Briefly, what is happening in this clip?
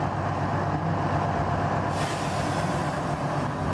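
T 334.0 diesel shunting locomotive's engine running steadily as the locomotive moves slowly past.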